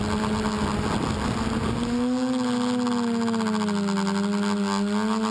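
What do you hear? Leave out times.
Multirotor drone's electric motors and propellers humming steadily, heard close up from the onboard camera.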